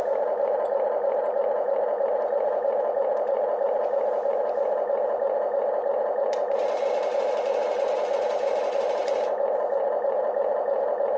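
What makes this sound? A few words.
RC excavator sound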